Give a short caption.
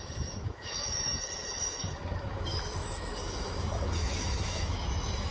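Class 158 diesel multiple unit passing slowly round a tight curve, its diesel engines giving a steady low rumble.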